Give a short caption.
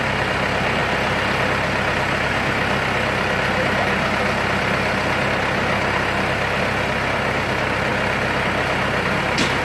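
A 35-ton boat-yard travel lift's engine idling.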